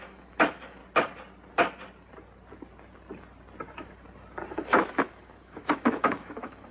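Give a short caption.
Hammer blows on a wooden signpost.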